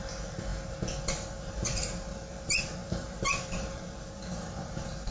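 Felt marker squeaking on a glass lightboard in several short, faint writing strokes, mostly in the first four seconds.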